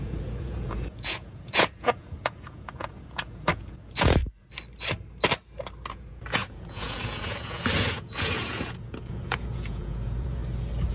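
Clicks and knocks of a cordless drill and screws being handled against a metal screen-door frame, followed about seven and a half seconds in by a scraping stretch of about two seconds as a screw is driven into the frame.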